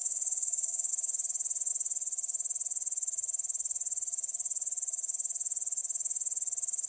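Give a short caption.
Continuous high-pitched insect chirring, like a chorus of crickets, steady throughout.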